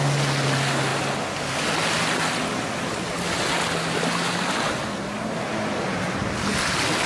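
Kawasaki STX-15F jet ski's four-stroke engine droning steadily at a distance as it carves turns, under a wash of surf and wind that swells and fades every couple of seconds.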